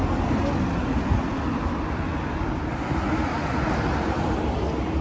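Road traffic passing close by on a multi-lane city road: a steady rush of car tyres and engines.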